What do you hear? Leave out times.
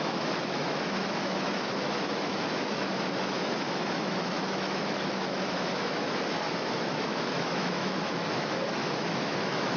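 A long, steady distant rumble that goes on without a break, sounding much like a big truck driving by. Its source is unknown: it is taken for possible thunder but heard as too different from thunder.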